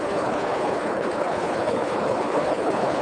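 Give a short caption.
Running machinery in a large container ship's engine room: a loud, even, unbroken din, with a faint steady high whine above it.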